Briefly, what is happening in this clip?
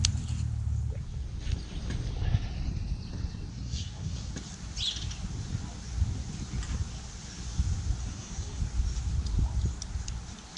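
Low rumble on the microphone with a few light metal clinks as camping cookware and a stove's wire grill are handled.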